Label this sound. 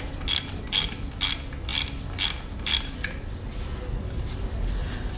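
ratchet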